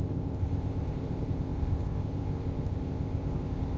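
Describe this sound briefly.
Diesel engine of a double-decker bus running steadily at cruising speed, heard from inside the passenger saloon: a loud low drone with a thin steady whine above it.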